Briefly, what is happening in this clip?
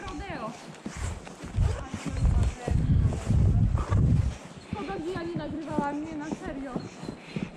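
Indistinct talking between riders over the low, uneven thudding and rumble of a horse being ridden along a sandy forest track.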